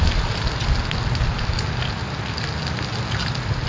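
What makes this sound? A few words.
knock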